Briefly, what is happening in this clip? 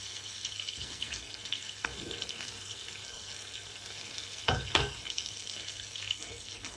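A few sharp knocks and clatters.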